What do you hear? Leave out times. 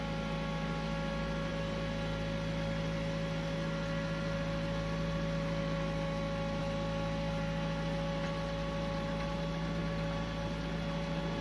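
Compact tractor engine running at a steady speed, an even hum with a constant whine over it and no change in pitch throughout.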